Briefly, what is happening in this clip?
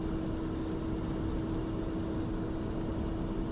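Mitsubishi Fuso heavy truck driving, its engine and road noise heard from inside the cab.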